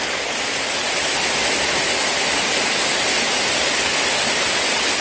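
Small waterfall pouring over rock into a pool: a steady, even rush of falling water.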